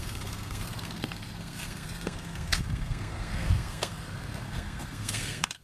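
Footsteps and camera handling noise with scattered light knocks and clicks, over a steady low hum. The sound drops out briefly near the end.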